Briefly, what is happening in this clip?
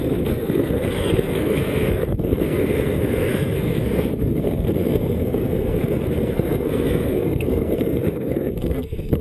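Wind buffeting a helmet-mounted GoPro's microphone: a loud, steady low rumble, with faint scratchy hiss over it now and then.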